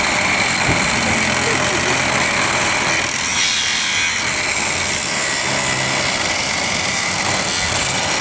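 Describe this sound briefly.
Small cordless angle grinder running steadily with its cut-off wheel held against a metal light pole, making little headway through the metal.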